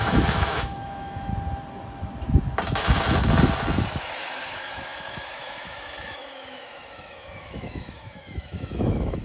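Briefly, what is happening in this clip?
Two bursts of harsh metalworking noise.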